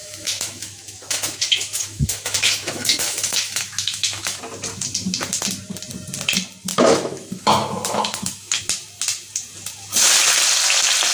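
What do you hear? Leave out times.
Hot oil in a kadai crackling and popping around whole spices: dried red chili, bay leaf and cumin.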